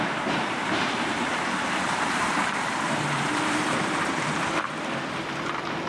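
Vintage tram running along the track: a steady rolling rumble with a low motor hum that comes and goes, and faint clicks from the wheels and rails. The level dips briefly about four and a half seconds in.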